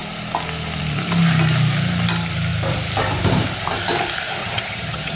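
Tiger prawn heads and shells sizzling in hot oil in a stainless steel saucepan while being stirred with a wooden spatula, with scattered knocks of the spatula against the pan. The shells are being sautéed as the first step of a prawn stock.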